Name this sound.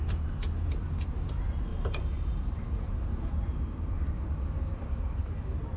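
cleaver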